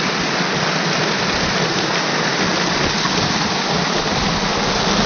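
Small waterfall: a steady rush of falling water.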